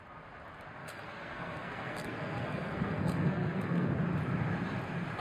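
Outdoor vehicle rumble swelling steadily louder, loudest about two-thirds of the way in, with faint sharp ticks about once a second.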